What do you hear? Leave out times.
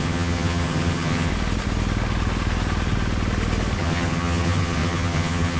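Motorcycle engine running steadily while riding, over an even rush of wind noise on the helmet-mounted microphone.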